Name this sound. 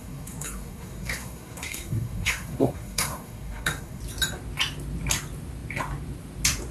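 eating utensils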